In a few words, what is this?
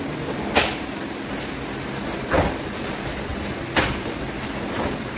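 bo staff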